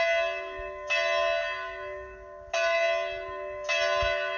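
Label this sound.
church bell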